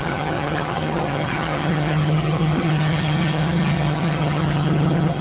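Yamaha 115 outboard motor driving a small boat at cruising speed, a steady drone that grows louder about two seconds in, over a rush of wind and wake water.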